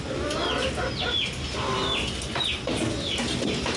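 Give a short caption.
Chickens clucking.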